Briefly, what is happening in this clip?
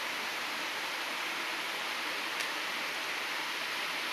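Small waterfall cascading into a rocky mountain stream: a steady, even rush of falling and flowing water.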